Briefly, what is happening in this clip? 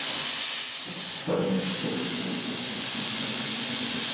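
Two-foot-gauge Forney tank locomotive WW&F No. 9 hissing steam steadily while standing on a turntable.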